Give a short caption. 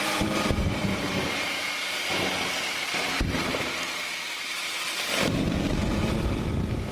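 Yamaha MT-09 SP's three-cylinder engine ridden through bends.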